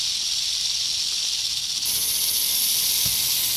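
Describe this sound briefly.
Snakes hissing: a continuous, layered hiss.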